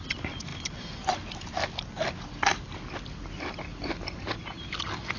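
Close-miked eating: two people chewing and biting into spicy glass-noodle seafood salad and crisp raw vegetables, giving scattered crunches and wet mouth clicks at an irregular pace of about two a second.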